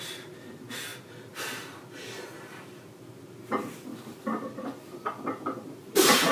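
A lifter's hard, rhythmic breathing during a heavy barbell back squat set, followed by several sharp knocks and clanks and then one loud noisy burst near the end.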